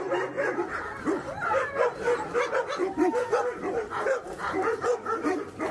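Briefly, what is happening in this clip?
Several dogs behind a steel-bar kennel fence whining, yelping and barking over one another without a break, the excited clamour of dogs greeting their returning owner.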